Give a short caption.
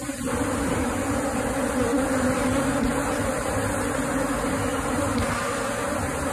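A mass of honeybees buzzing steadily, the colony stirred up by its combs being cut out and moved.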